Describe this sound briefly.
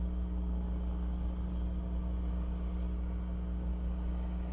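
Steady electrical mains hum with many evenly spaced overtones.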